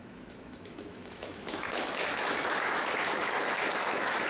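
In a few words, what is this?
audience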